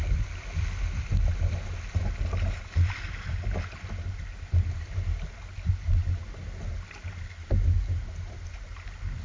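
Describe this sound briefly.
Canoe running fast, choppy river water.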